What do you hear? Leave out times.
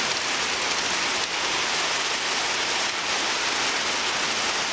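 Hailstones and rain pelting a window ledge and glass pane, a dense rattle of separate hard impacts.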